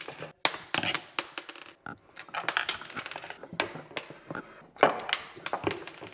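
Irregular clicks, knocks and scraping from a plastic LED driver and a small hand screwdriver being handled against the underside of a wooden kitchen cabinet as the driver is fixed up with small screws; the loudest knock comes about five seconds in.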